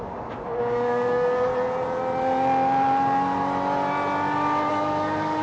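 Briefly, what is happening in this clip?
Porsche race car engine at full throttle, its pitch climbing through the gears.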